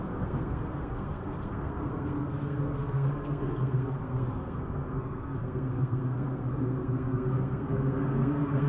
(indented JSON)
{
  "title": "Neos Kosmos, Athens - wind in window",
  "date": "2016-04-08 18:40:00",
  "description": "Interconti hotel, wind blowing through a window\n(Sony PCM D50)",
  "latitude": "37.96",
  "longitude": "23.72",
  "altitude": "68",
  "timezone": "Europe/Athens"
}